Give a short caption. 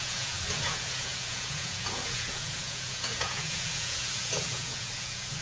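Vegetables sizzling in a hot kadai just after water has been poured in, the hiss slowly dying down. A spatula scrapes and knocks against the pan now and then as the food is stirred.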